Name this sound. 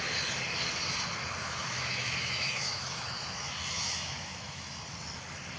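turboprop airliner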